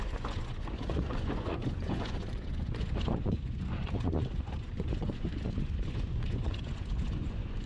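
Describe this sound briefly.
Mountain bike running fast down a dry dirt and rock trail: wind buffeting the microphone, tyres rolling over loose dirt and stones, and frequent knocks and rattles from the bike over the bumps.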